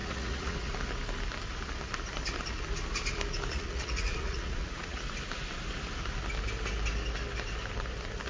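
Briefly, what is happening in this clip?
Steady low outdoor rumble of urban ambience.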